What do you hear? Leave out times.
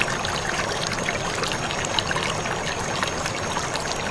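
A shallow stream rushing and splashing over rocks in a riffle, a steady, unbroken water sound.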